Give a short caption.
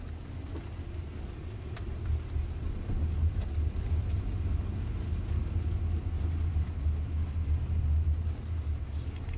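Inside a Jaguar I-Pace electric car in the rain: a steady low hum with faint ticks of rain on the car.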